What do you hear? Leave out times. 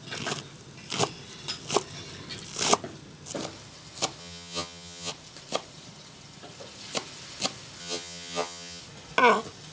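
Kitchen knife chopping fresh herbs on a wooden cutting board.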